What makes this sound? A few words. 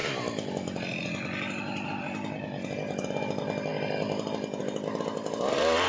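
chainsaw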